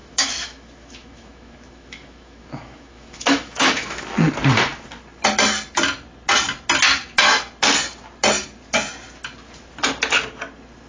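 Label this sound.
utensils on tray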